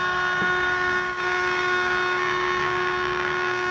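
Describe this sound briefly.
Loudspeaker on an STK4141II stereo amplifier giving out a steady humming buzz made of several held tones. The hum comes from the connected USB player board.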